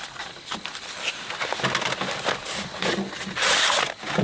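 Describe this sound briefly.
Steel panels of a Fire Maple Maverick flat-pack wood stove clinking, scraping and knocking as they are handled and slotted together in irregular bursts.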